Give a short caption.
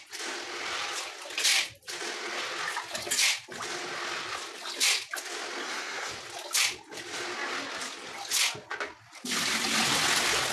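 Hands washing dry beans in a plastic basin of water in a metal sink: water sloshing and splashing.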